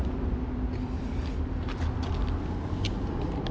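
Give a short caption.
Steady city street traffic: a low rumble of car engines and tyres.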